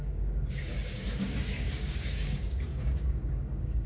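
Tap water running for about two seconds as hands are washed under it, starting under a second in and shutting off abruptly.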